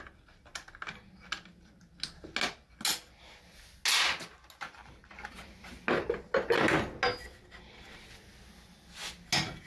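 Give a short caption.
Hand tools and metal scooter engine parts clinking and knocking as a side cover is taken off and parts are handled: irregular clicks with a few louder clanks.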